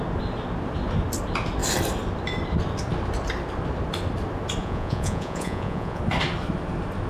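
Scattered light clicks and taps of a plastic selfie-stick tripod and phone being handled and adjusted, over a steady low room hum.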